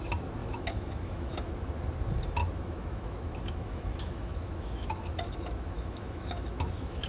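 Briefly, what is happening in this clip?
Canaries moving about a wire breeding cage: irregular small clicks and taps from the birds hopping on perches and bars and pecking, with a few faint short chirps.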